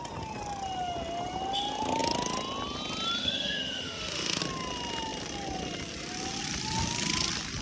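A siren wailing: one tone gliding slowly up and down, a full rise and fall about every five seconds, over steady rushing road and wind noise.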